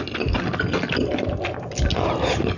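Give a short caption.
Close-miked chewing of cold spicy bibim noodles and raw beef yukhoe, a steady run of small wet mouth clicks.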